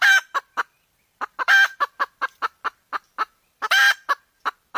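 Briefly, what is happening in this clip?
Red junglefowl hen calling.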